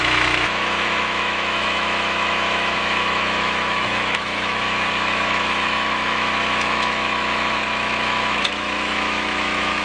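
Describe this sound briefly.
Small gas engine of a hydraulic log splitter with a 28 gpm pump running steadily, its note shifting a few times as the splitter works, with occasional cracks of wood splitting.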